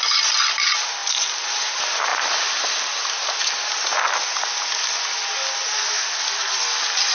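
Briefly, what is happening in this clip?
Gravel and a shovel crackling and scraping as loose material is poured into a post hole and shovelled.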